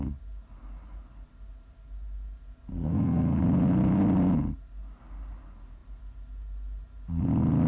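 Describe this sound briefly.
A sleeping person snoring loudly.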